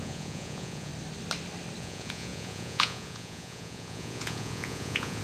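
Scattered light sharp clicks, about seven, the loudest about two and a half seconds in, as fishing hook and line are handled, over a steady low background hum.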